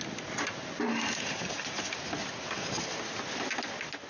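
Wrench clicking and knocking against a steering box line fitting as it is worked loose, with rustling and one louder knock about a second in.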